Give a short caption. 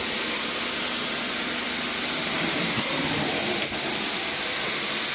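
Carpet-cleaning extraction wand sucking air and water from the carpet.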